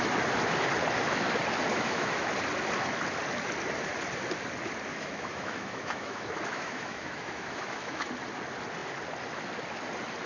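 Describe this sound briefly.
Creek water running steadily over rocks, with a few faint clicks scattered through it.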